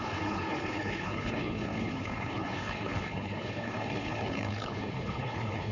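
Sidecar motocross racing engines running hard at high revs: a loud, steady engine drone whose pitch shifts about three and a half seconds in.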